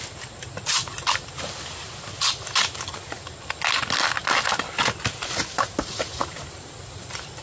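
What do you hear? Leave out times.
Irregular crunching and tearing sounds in scattered clusters of short, sharp crackles, with quieter gaps between them.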